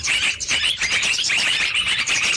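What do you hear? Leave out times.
Yellow-vented bulbuls (trucukan) chattering noisily: a loud, unbroken jumble of many overlapping high chirps from several birds at once. It is a lure call played to draw wild birds down.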